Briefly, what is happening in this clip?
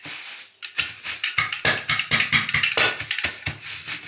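Shelled walnuts in a plastic bag being crushed under a wooden rolling pin, worked back and forth: crunching and crackling of the nuts, with the plastic crinkling and the pin rubbing. A few sharp knocks stand out.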